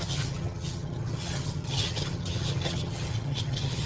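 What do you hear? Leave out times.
Hands kneading soft, floury fry bread dough in a stainless steel bowl: irregular soft pats and rustles with a few sharper knocks, over a steady low hum.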